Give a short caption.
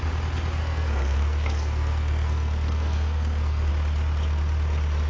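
Four-cylinder diesel engine of a 1975 John Deere 450B crawler dozer running steadily just after starting.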